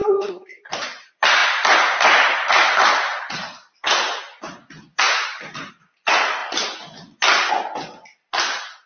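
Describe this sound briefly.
Group body percussion.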